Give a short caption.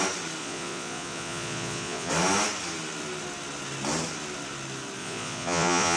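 Air-cooled two-stroke Aprilia SR scooter engine with a Malossi kit and a 24 mm PWK flat-slide carburettor, running on a rolling-road dyno.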